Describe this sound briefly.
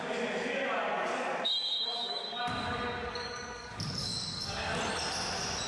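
Echoing sounds of a basketball game in a gym.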